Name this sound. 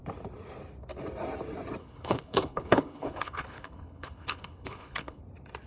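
handling noise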